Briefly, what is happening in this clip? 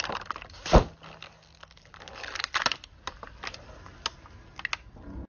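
Plastic water bottle crackling and crinkling as a car tyre rolls over and crushes it.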